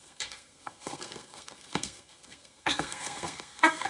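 Plush reindeer costume rustling and being handled as it is pulled onto a small dog, with a dog's noises mixed in. It gets louder and busier from about three seconds in.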